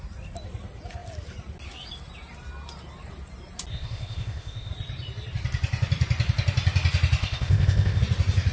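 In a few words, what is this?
engine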